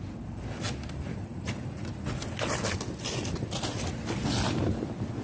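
Footsteps crunching through dry fallen leaves, a run of irregular crackling steps that stops about four and a half seconds in.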